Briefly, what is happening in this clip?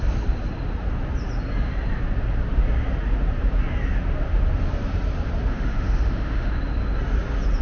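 Steady low rumble of city traffic, with a few faint crow caws over it.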